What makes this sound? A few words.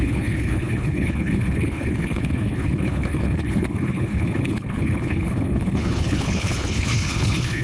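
engine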